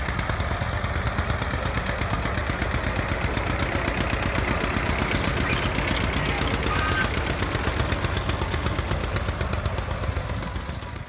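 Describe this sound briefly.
John Deere 730 tractor's two-cylinder engine running under load, pulling a corn planter, with a rapid, even beat of exhaust pulses.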